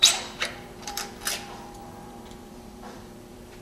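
A few metallic clicks and clinks as a trike's front wheel axle is slid through the spindle and the wheel is seated: one sharp click about a quarter second in, then three lighter ones over the next second or so.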